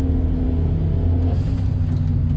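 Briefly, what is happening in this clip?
Turbocharged 5.3-litre V8 of a 2007 Chevrolet Avalanche accelerating past.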